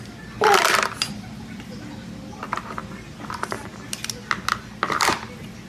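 A plastic baby spoon tapping and scraping in a ceramic bowl of rice cereal, with several sharp clinks in the second half. There is a short, louder sound about half a second in.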